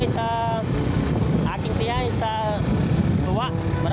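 Riding on a motorcycle: a steady rumble of engine and wind noise on the microphone, with a man's voice calling out in short phrases over it.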